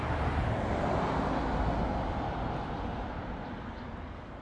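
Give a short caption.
A car passing along the street.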